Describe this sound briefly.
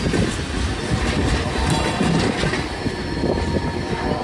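Freight train rolling past, a steady rumble of wheels on the rails.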